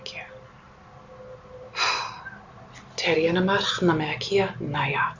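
A woman's voice whispering and speaking softly in short breathy phrases, with the fuller phrases in the second half.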